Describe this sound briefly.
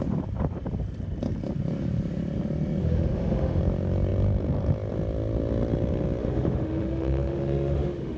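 Wind buffeting the microphone on a moving motorcycle, mixed with a small motorcycle engine running under way.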